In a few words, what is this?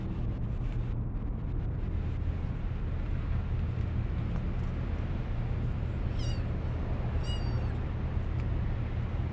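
cat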